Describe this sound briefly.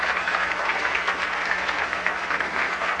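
Audience applauding.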